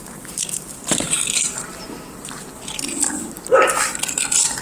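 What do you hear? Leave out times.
Footsteps crunching on a gritty street, with scattered short clicks.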